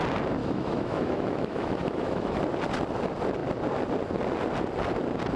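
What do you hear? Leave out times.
Wind noise on the microphone of an electric bike moving at speed.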